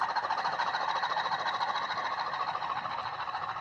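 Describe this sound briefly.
Model Class 20 diesel sound played by a DCC sound decoder through a small slim speaker.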